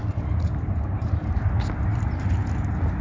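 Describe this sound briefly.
Wind rumbling and buffeting on the microphone while walking outdoors, with footsteps on asphalt pavement.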